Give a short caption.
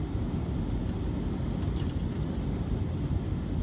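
Airbus A320 jet engines running steadily at low power while the airliner taxis, heard inside the cabin as an even, deep rumble and rush.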